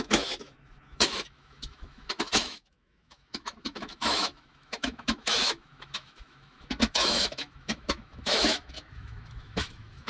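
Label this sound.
tools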